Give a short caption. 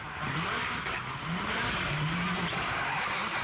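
Ken Block's Ford Fiesta rallycross car, a turbocharged four-cylinder, revving hard and dropping back again and again as it is driven flat out, with tyres squealing and skidding through drifts.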